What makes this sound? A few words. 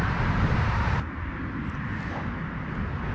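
road traffic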